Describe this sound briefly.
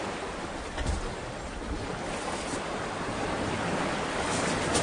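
Sea waves washing on a rocky shore, a steady rush that swells and eases.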